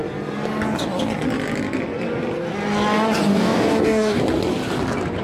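Rallycross SuperCars racing past at full throttle, their engines rising in pitch as they accelerate. The sound is loudest as a car passes a little past halfway, with a few sharp cracks among the engine noise.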